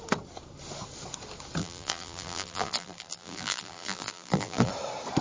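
Scattered knocks and clicks inside a car cabin, over a low hum that drops away about three and a half seconds in.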